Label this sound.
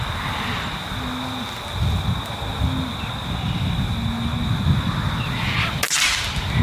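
air rifle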